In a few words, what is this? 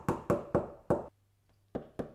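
hammer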